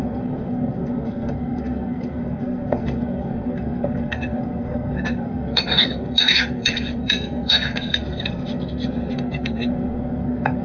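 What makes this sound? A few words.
spoon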